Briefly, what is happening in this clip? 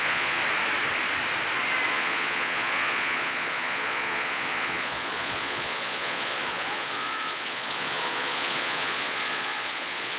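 Heavy rain falling steadily: a loud, dense, even hiss of a downpour.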